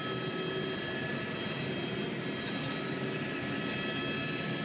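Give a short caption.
Helicopter engine and rotor running, heard from inside the cabin: a loud, steady drone with several high whining tones over it.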